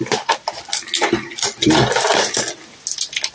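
Hands handling a cardboard miniature-kit box: a string of light taps, clicks and scrapes, loudest about one and a half seconds in.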